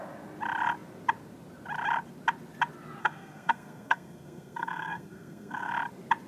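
Beard Hunter Purr & Cluck slate pot call played wet, its waterproof striker wet with water, making soft turkey hen talk. It gives short yelp notes about once a second, with sharp single clucks between them.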